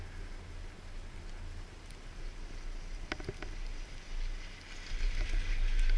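Wind rumbling on the microphone of a Garaventa-CTEC six-seat detachable chairlift's chair during the ride, growing louder and hissier over the last second and a half. A couple of short clicks, the stronger about three seconds in as the chair passes a lift tower and its sheave train.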